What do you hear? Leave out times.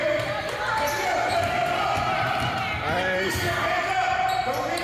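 Basketball dribbled on a hardwood gym floor, the bounces echoing in a large hall, with voices calling out over it.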